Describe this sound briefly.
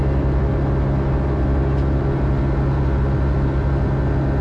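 Boeing 757-200 cabin noise in flight: the steady drone of the jet engines and rushing air, with a strong low hum.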